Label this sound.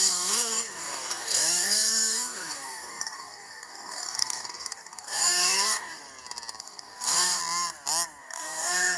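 RC car engine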